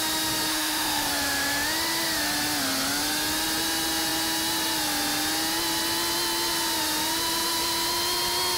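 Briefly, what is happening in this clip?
FPV racing quadcopter's electric motors and propellers whining, recorded on board; the pitch rises and falls constantly with the throttle.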